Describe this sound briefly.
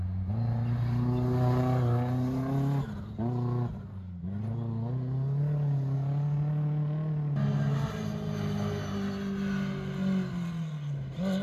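Off-road race vehicles' engines revving hard as they power along a dirt course. The pitch climbs and drops again and again through gear changes, over several separate passes.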